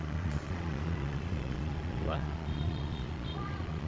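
Busy city-street traffic of motor scooters and cars moving through an intersection: a steady low rumble.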